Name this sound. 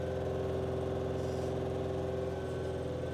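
tractor engine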